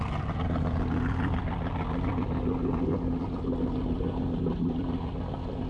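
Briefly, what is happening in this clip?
Bass boat's outboard motor running.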